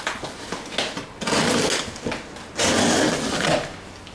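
Packing tape on a cardboard box being slit with a utility knife and pulled, with the cardboard rubbing, in several short noisy strokes and a sharp click near the end.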